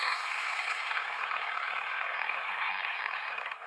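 Modified RC servo spinning a lead screw that drives a counterweight along its thread: a steady gear-and-screw whir at full traverse speed, which fades and stops just before the end.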